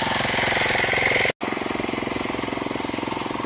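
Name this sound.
plowing machine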